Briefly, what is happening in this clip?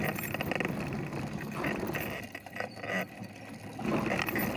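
Motorcycle engine running while riding over a dirt road, under a steady rush of wind noise on the microphone, with irregular surges in level.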